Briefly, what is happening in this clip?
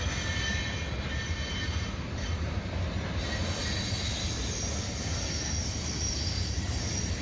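Freight train cars rolling past: a steady low rumble of steel wheels on rail, with thin high-pitched wheel squeal coming and going over it.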